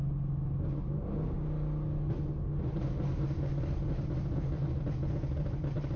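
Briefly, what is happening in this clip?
Ford Mustang GT's 5.0 Coyote V8, straight-piped through long-tube headers, an X-pipe and no mufflers, droning at a steady cruise.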